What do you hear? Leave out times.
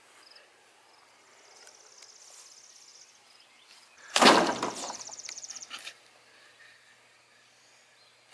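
Outdoor ambience with a bird calling in a quick series of short notes.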